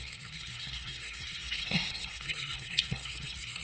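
A steady high hiss with a high-pitched, rapidly pulsing trill throughout, and a few soft knocks and water sounds from hands working in shallow muddy swamp water, at the start, about two seconds in and about three seconds in.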